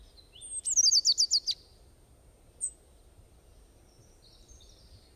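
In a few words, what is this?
lovebird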